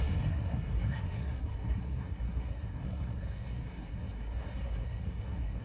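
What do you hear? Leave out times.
Covered grain hopper cars of a freight train rolling past: a steady low rumble of steel wheels on rail.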